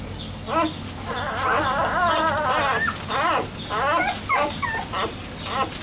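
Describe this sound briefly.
Newborn Basset Hound puppies squeaking and whining while they nurse.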